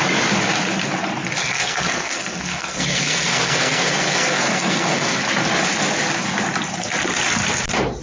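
Gypsum plaster powder being sprinkled by hand into water in a wooden mixing box, a steady soft rushing hiss. A few sharp knocks near the end.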